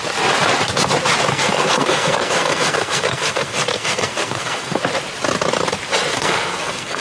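Large black plastic sheet crinkling and rustling as it is handled and folded, with many irregular crackles and snaps.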